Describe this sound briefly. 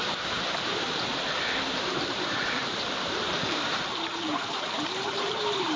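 Steady rush of running water.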